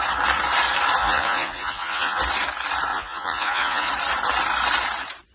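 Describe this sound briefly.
Electric spinning cat toy running, its rotating arm whirring and rustling against the fabric cover with rapid irregular clicks.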